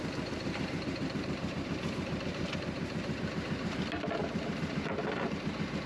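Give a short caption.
Fishing boat's engine running at idle with a steady, even throb.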